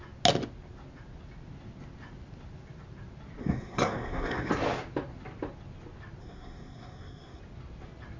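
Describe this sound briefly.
Handling noise at a modelling workbench.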